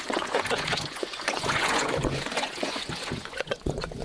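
Chunks of broken ice knocking and splashing in a stock tank's water as a dog plays with them, with irregular clatters throughout.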